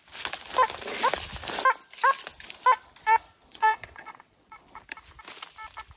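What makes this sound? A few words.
animal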